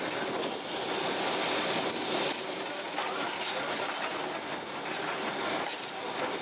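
Lisbon electric tram running along street rails, heard from inside the carriage: a steady rumble with frequent clicks and clacks of wheels and fittings. Two short high-pitched squeaks come near the end.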